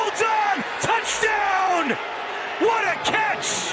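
Excited male voices of television commentators calling out over a touchdown catch, in short rising and falling exclamations. A short hissing burst comes near the end.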